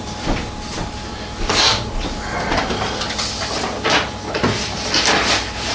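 A few brief scrapes and rustles of things being handled in a room, four or so short sounds over several seconds, over a low steady hum.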